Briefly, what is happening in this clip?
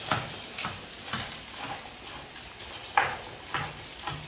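Chef's knife chopping scallions and green bell pepper on a plastic cutting board.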